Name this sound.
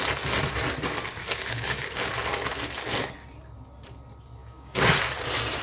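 plastic bag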